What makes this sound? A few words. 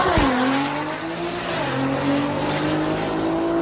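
car engine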